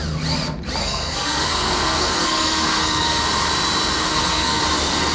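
Cordless drill pre-drilling a hole through a shutter's box-out frame and drywall into the wall stud. It gives a few short spins as the trigger is feathered to start the bit, then runs steadily from about one and a half seconds in.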